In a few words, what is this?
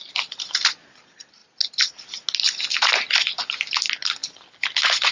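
jewelry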